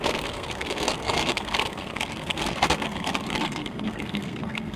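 Kick scooter's small hard wheels rolling fast over rough asphalt: a steady gritty crackle with many small clicks and rattles.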